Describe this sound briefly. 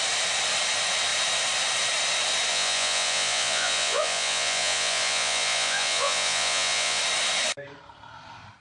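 Handheld electric hair dryer running steadily, a loud even rush of air with a faint steady whine.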